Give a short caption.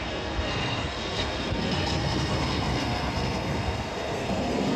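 Twin-engine jet airliner on landing approach, gear down.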